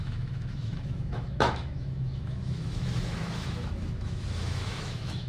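Soft rustling of a block-printed cotton ajrak sheet being handled and lifted, over a steady low hum, with one sharp knock about one and a half seconds in.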